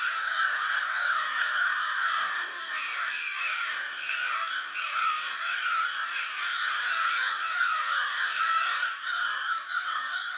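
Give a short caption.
A large flock of crows cawing all at once, many overlapping calls that never stop: crows mobbing a red-shouldered hawk.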